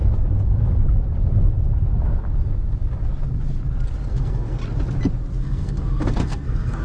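Pickup truck driving on a dirt road, heard from inside the cab: a steady engine and tyre rumble, with a few short knocks or rattles about five and six and a half seconds in.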